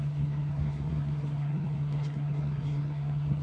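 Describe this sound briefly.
Airbus A319 jet engines running at low taxi thrust, heard inside the cabin: a steady low drone with a faint steady whine above it.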